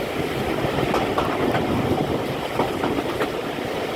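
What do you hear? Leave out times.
Steam-hauled heritage passenger train running along the line: a steady rumble of carriage wheels on the track, with irregular clicks and knocks from the wheels and rail joints, heard from an open carriage window.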